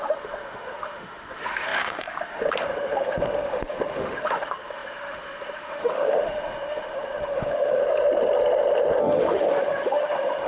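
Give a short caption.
Water rushing and gurgling, heard from a camera held underwater.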